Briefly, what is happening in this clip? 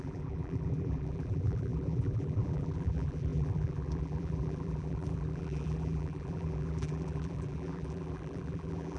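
Car cabin noise while driving on a wet road: steady engine and tyre rumble, with a few faint ticks.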